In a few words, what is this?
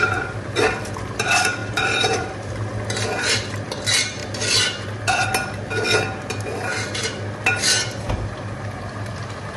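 spoon on pot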